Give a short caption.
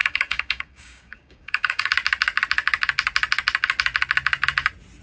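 NovelKey Cream linear mechanical keyboard switches being pressed rapidly through keycaps in a bare plate.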